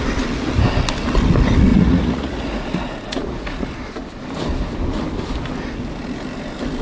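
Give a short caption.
Mountain bike rolling down a dirt singletrack.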